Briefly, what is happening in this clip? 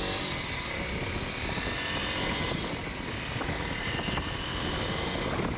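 Dual-sport motorcycle under way, its engine running over a heavy, steady rush of wind and road noise.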